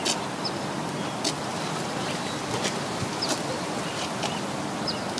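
Rollator walker pushed slowly along a concrete sidewalk: a faint steady outdoor hush broken by scattered light clicks and knocks from the walker's wheels and frame.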